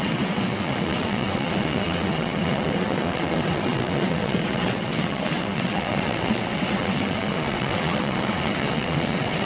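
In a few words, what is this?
freight train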